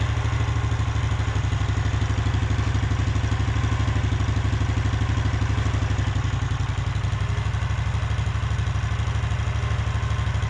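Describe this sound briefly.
Husqvarna Rider 1200 riding mower's engine running steadily at idle.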